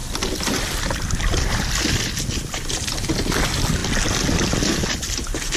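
Single rowing scull under way: water rushing along the hull and oars, with scattered sharp clicks and knocks from the oars working in their oarlocks, over a low rumble of wind on the microphone.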